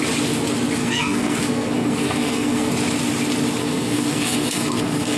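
French bulldog puppy giving one short whimper that bends in pitch about half a second in, over a steady low hum. A few soft rustles come near the end.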